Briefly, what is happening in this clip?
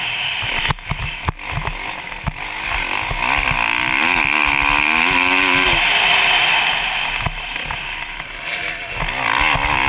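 Kawasaki KX450 motocross bike's single-cylinder four-stroke engine revving hard, its pitch sweeping up and falling back again and again as it accelerates, shifts and backs off the throttle, with several brief dips where the throttle is closed.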